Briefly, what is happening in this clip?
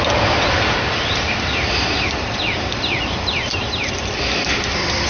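A few sharp metal clicks from a socket driver and small screws on a bicycle's rear derailleur, over a steady outdoor background with birds chirping briefly.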